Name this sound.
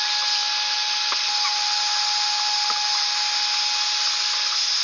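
heat gun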